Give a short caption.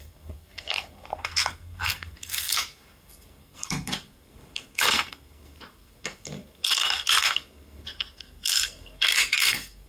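A plastic unicorn-shaped case being handled and opened: irregular bursts of plastic crinkling, tearing and clicking, with quiet gaps between.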